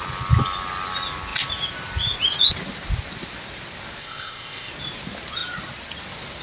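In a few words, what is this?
crow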